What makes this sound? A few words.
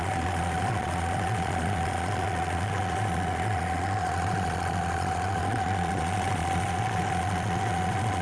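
boat engine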